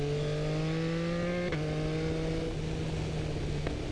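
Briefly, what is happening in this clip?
Yamaha XSR900's three-cylinder CP3 engine with an Akrapovič exhaust, pulling away and accelerating through the gears. The pitch climbs steadily and drops back at each upshift.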